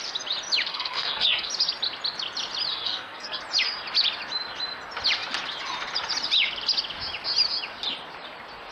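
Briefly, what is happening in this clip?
Small garden birds singing and chirping: many quick, high notes and trills overlapping.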